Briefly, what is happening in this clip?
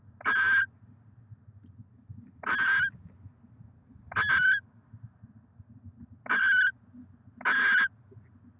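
Barn owls calling in the nest box.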